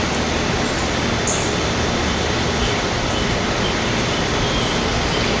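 Steady outdoor background noise, an even hiss with no clear calls, broken by two faint, brief high-pitched sounds about a second in and near the end.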